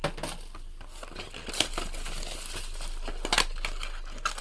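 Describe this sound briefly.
Cardboard box of 2014 Topps Finest Football cards being torn open by hand, with repeated sharp tearing scrapes and the rustle and crinkle of the inner boxes and wrapped packs being handled. A low steady hum runs underneath.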